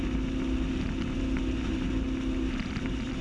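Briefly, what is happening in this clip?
RIB's engine running steadily under way, with water and wind rushing past.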